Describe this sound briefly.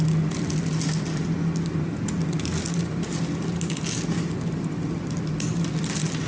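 Dry shaved soap curls crackling and rustling as fingers crumble and pick apart a heap of them, with irregular crisp crunches and a few sharper snaps. A faint steady low hum runs underneath.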